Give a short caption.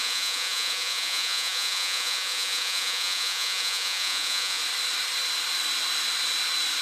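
Cordless drill spinning a rubber eraser wheel at a steady speed against a truck's painted body panel, with a steady motor whine, as the wheel rubs the RAM lettering off the paint.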